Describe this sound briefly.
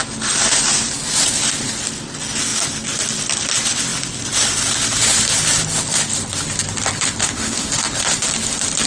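Bubble wrap being handled and pulled at, a continuous crinkling and crackling with sharper snaps now and then.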